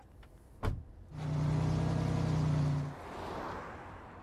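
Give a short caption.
Small Toyota hatchback's engine running as it drives up and slows.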